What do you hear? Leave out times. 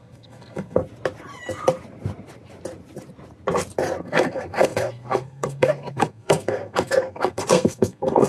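Scissors snipping through layered tulle in runs of quick cuts, with the fabric rustling as it is smoothed flat.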